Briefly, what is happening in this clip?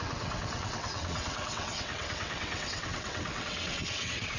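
An engine running steadily under the hiss of high-pressure washer guns spraying water onto a tipper truck's raised steel body and chassis.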